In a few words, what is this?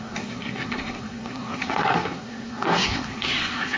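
scissors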